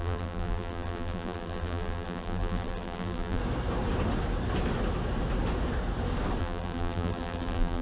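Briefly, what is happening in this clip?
Non-AC sleeper bus on the move, heard from inside the driver's cabin: a steady diesel engine drone and road noise, with the bus body rattling.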